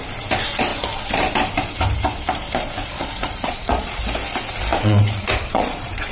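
Wooden spatula stirring and scraping a tomato and chilli-powder masala sautéing in a stainless steel kadai. A light sizzle runs under frequent short clicks of the spatula against the pan. The tomatoes have cooked down soft.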